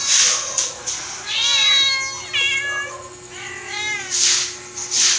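Domestic cat meowing three times, about a second apart, begging to be fed, with short noisy swishes between the meows.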